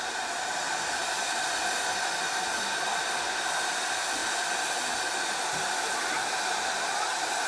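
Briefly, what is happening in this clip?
Steam locomotive hissing loudly and steadily as steam escapes.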